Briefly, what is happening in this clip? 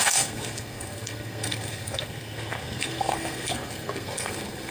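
Eating rice by hand from a ceramic plate: fingers mixing and scraping rice against the plate, with chewing, and scattered sharp clicks and taps on the plate.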